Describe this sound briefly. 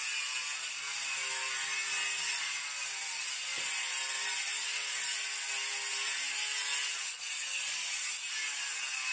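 A few scattered knocks.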